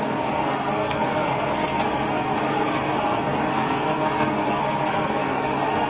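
Heavy wheeled tractor's engine running steadily under load while it drives a rear-mounted chain trencher cutting through soil, with a few faint clicks.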